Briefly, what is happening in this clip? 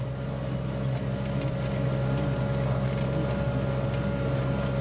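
New Holland T7070's six-cylinder diesel engine running steadily under load while pulling a plough.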